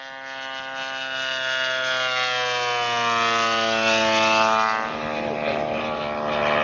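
Radio-controlled scale WWII fighter flying past, its motor and propeller making a steady droning note that fades in and slides slowly down in pitch as it goes by.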